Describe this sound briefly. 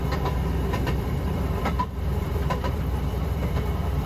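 Rail speeder running along jointed track: a steady, loud low engine drone.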